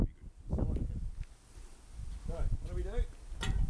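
A man's voice in two short stretches of speech, over a steady low rumble on the microphone from outdoor wind and handling of the camera.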